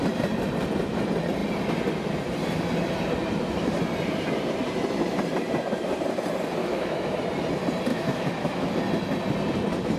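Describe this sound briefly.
A BNSF freight train's cars rolling past, a steady, unbroken wheel-on-rail noise.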